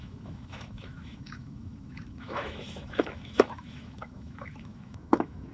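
Low steady wind rumble over lake water, with a few sharp knocks, about three and five seconds in, from a paddle being handled in an inflatable rubber dinghy.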